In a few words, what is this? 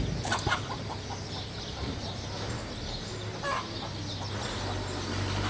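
chicken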